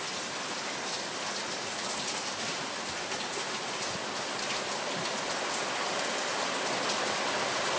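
Steady rain falling on wet pavement and parked cars, a continuous hiss flecked with the ticks of single drops, growing a little louder toward the end.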